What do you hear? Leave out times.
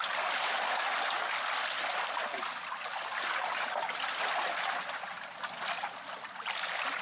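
Water lapping and trickling, a continuous splashy wash with small scattered drips and splashes, swelling and easing.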